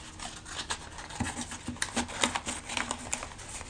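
Small paper and plastic packaging being handled: irregular crackles, clicks and rustles, a little louder about midway.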